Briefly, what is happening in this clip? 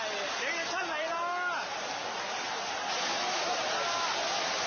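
Crowd of protesters shouting over one another: many raised voices at once, with single yells standing out from the din.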